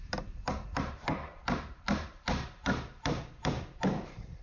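Claw hammer driving a nail through a 1-inch wooden roof board into a rafter, with about eleven steady blows at roughly two and a half a second.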